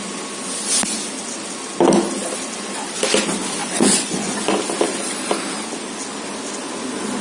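A few light clicks and taps, scattered and irregular. The sharpest click comes about half a second in, and a cluster of softer knocks follows over the next few seconds.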